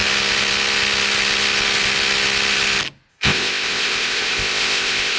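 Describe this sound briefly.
Ryobi cordless impact driver hammering in reverse on a long timber screw jammed in a knot in a log, failing to back it out. A short burst.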